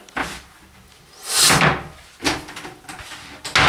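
Wooden built-in wardrobe doors being handled and shut: a brief swish about halfway through, a few light knocks, then a sharp clack of a door near the end.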